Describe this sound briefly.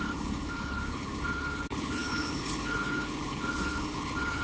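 Front-discharge concrete mixer truck running.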